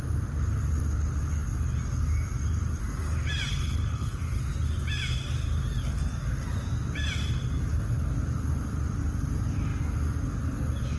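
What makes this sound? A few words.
animal call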